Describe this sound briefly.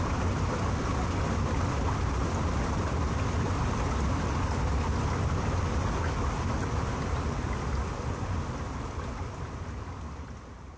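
Water running and splashing beneath icicles and ice columns in an ice-bound mountain stream.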